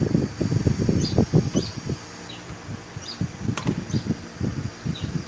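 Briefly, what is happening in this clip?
Irregular low rustling and handling noise from the work on the brake caliper.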